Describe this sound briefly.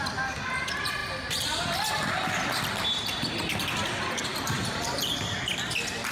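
Basketball bouncing on a wooden gym court amid players' and spectators' voices echoing in a large hall. There are a few short high-pitched squeaks.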